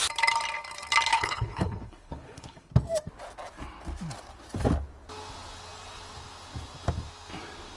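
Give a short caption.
Steam cleaner blasting steam.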